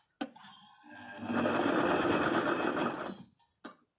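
Sewing machine stitching in one run of about two seconds, starting up and then stopping, sewing down a fold of denim pleat. A couple of sharp clicks come just before it and one comes near the end.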